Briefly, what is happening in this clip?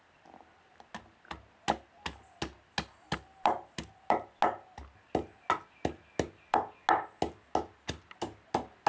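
Wooden pestle pounding garlic cloves in a wooden mortar.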